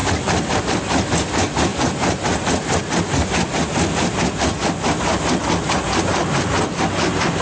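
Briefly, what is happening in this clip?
Fintec 1107 mobile jaw crusher running under load, crushing limestone: a steady engine drone under a fast, even rattle of rock being fed and broken in the jaw.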